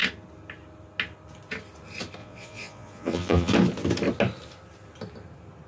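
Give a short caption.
Workbench handling noise: scattered clicks and knocks as gloved hands work wires held in a bench vice and bring a soldering gun to the joint.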